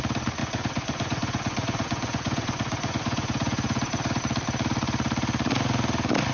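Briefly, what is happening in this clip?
SWM SM 500 R supermoto's single-cylinder four-stroke engine idling through its exhaust.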